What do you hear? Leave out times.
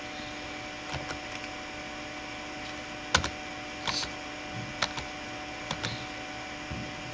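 A handful of short, sharp clicks at a computer, about seven scattered irregularly through the stretch, over a steady electrical hum and hiss.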